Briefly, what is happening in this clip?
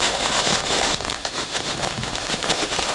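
Folded origami paper units of a sonobe cube rustling and crinkling under the fingers as flaps are tucked into pockets, with many small irregular clicks and taps.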